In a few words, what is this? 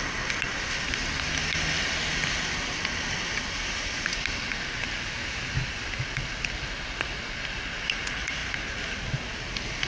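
traffic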